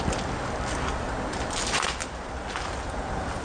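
Footsteps on dry leaf litter and twigs, with one short, loud crackle about one and a half seconds in, over faint, scattered small crackles.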